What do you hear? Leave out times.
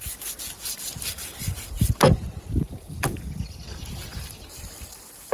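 Knife cutting raw lamb on a wooden cutting board: wet slicing and scraping with scattered sharp knocks of the blade and meat on the board.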